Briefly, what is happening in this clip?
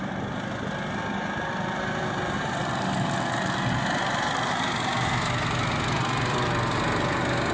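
ATV flail mower cutting rough grass: the mower's engine-driven flail rotor and the towing quad bike's engine running steadily.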